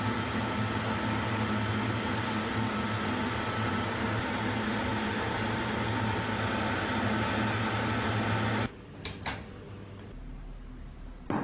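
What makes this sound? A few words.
kitchen appliance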